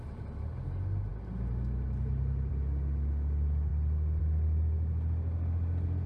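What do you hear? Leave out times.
Cummins ISC inline-six diesel of a New Flyer D30LF transit bus idling.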